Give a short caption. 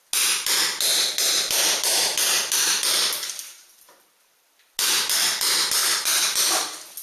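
Hand hammer striking a steel chisel held against a plastered wall, chipping out a hole.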